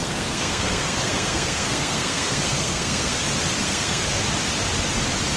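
Waterfall's steady, even rush of falling water.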